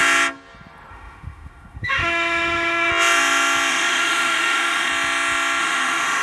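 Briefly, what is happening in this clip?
A 3D-printed PETG copy of a Nathan Airchime P5 train horn with bells 1, 2, 3, 4a and 5, sounding its five-note chord on 120 psi air.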